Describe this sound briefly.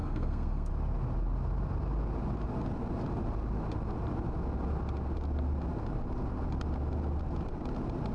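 Engine and road noise heard from inside a vehicle's cab as it creeps along in traffic: a loud, steady low rumble.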